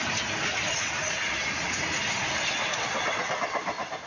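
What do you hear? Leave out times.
Freight train wagons running past close at speed, a loud, steady noise of wheels on the rails.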